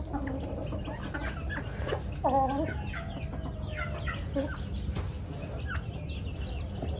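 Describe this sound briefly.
A flock of chickens foraging on the ground, clucking in scattered short calls.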